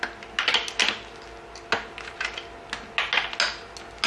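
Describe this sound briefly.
Irregular metallic clicks and clinks, some in quick clusters, from a 16 mm deep spark plug socket on a long extension working in the plug wells of a motorcycle cylinder head as the spark plugs are loosened and drawn out.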